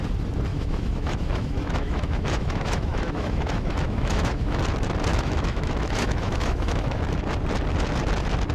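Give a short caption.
Wind buffeting the microphone over the steady low rumble of a moving bus, with a faint steady engine hum and many short clicks throughout.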